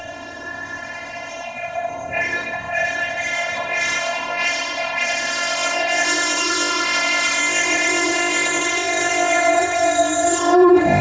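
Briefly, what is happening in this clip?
WAP-7 electric locomotive's horn sounding a long blast as the train approaches at speed, growing louder.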